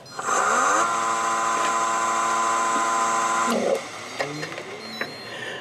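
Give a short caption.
Nova wood lathe's motor starting up, its whine rising in pitch as the chuck spins up.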